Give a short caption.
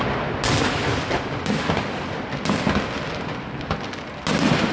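Aerial fireworks shells bursting in quick succession: many sharp bangs, some in rapid clusters, with echoing rumble between them.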